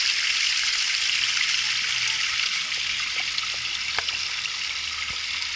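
Steady trickle of a small stream running over stones, an even hiss with a few faint ticks. It cuts off abruptly near the end.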